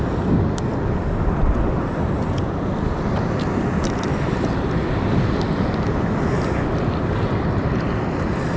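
Wind buffeting the microphone as a steady low rush, with a few faint light clicks scattered through it.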